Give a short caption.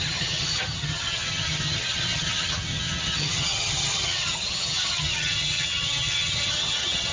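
Electric die grinder running with a rotary burr cutting into a bolt hole in a tractor gearbox housing.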